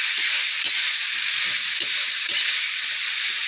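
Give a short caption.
Wild pig meat with peppers and tomatoes sizzling in a hot metal wok, with a spatula scraping and clinking against the pan again and again as it is stirred.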